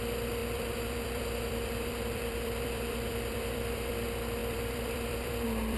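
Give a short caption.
Tow truck's engine idling, a steady hum over a low rumble.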